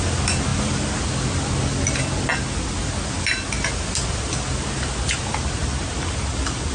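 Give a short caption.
Eating utensils clinking against bowls during a meal.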